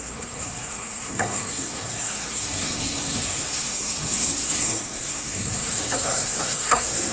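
Raw chicken pieces sizzling in ghee and oil in a kadai while a wooden spatula stirs them. Light knocks and scrapes of the spatula on the pan come once about one and a half seconds in and several times near the end.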